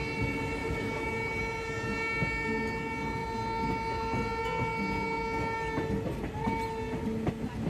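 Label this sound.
train horn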